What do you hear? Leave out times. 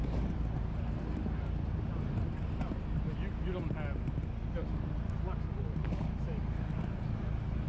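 Penny board wheels rolling over the wooden boardwalk planks: a steady low rumble, with voices of people nearby.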